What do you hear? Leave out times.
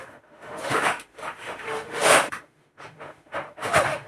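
Collapsible telescopic plastic camping stool being pulled open by hand. Its interlocking plastic sections slide out in a series of about seven separate scrapes.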